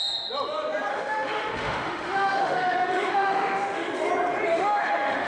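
A high, steady whistle-like signal tone, lasting under a second just after the start, stopping the wrestling action. Spectators and coaches shout and call out across the gym throughout, with echoing voices overlapping.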